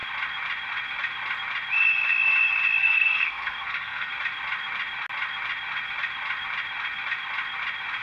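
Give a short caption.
An OO gauge model train running on the track, with a steady whirring and rattling from its motor and wheels.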